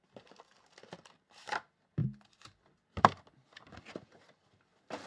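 Foil trading-card pack wrappers crinkling and being torn and handled: scattered short rustles, with a sharp click about three seconds in.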